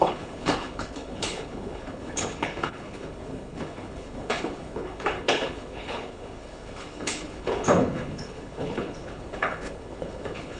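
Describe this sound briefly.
Irregular knocks, clunks and rattles inside an old single-deck electric train carriage, with a few brief high squeaks, as passengers move about the doorway.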